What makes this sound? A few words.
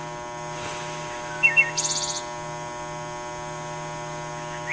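bird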